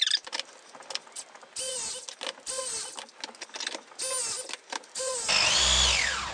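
Press gun with U-profile jaws being fitted onto a 16 mm press fitting, with a series of sharp clicks and knocks. Then, about five and a half seconds in, its motor runs briefly with a low hum and a whir that rises and then falls in pitch as it presses the fitting.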